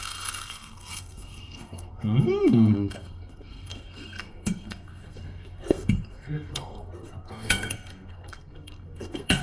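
Metal fork clinking and scraping on a ceramic plate while picking up food, with several sharp clinks in the second half. A short hummed sound about two and a half seconds in.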